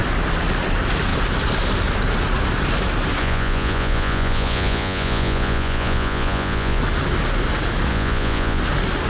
Parc Muncipal, Esch-sur-Alzette, Luxemburg - waterfall fountain
Parc Muncipal, Esch-sur-Alzette, artificial waterfall fountain
(Sony PCM D50, Primo172)
Canton Esch-sur-Alzette, Lëtzebuerg